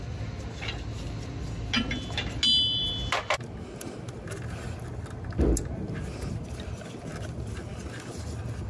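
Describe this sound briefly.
A wrench and socket clinking against metal as a new oxygen sensor is threaded into the exhaust and tightened.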